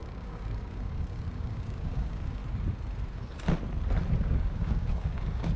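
Wind buffeting the microphone of a bike-mounted camera while riding, heard as a steady low rumble, with rolling tyre noise. A few sharp clicks from the bike on the path come on top, the loudest a little over halfway through.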